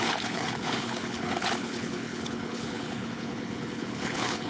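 A motor vehicle engine running steadily as a low hum, with a few short clicks in the first two seconds.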